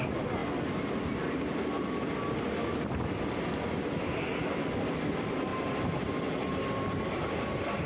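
Train running at speed heard from its open doorway: a loud, steady rumble of wheels on rails and rushing air, with a faint steady whine over it.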